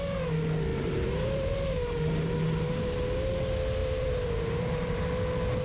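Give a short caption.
FPV freestyle quadcopter's brushless motors and propellers whining as heard from the onboard camera.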